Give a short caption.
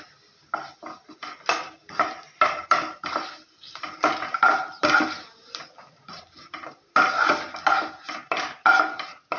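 Wooden spatula scraping fried cashew and almond pieces out of a nonstick pan and knocking them off onto a steel plate: a quick, irregular string of scrapes and knocks, each with a short metallic ring.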